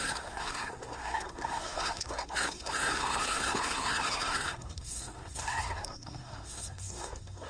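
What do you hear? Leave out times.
Electric motor and gearbox of an Axial SCX10 radio-controlled scale crawler whining, rising and falling in pitch as the throttle changes while it crawls through snow and mud.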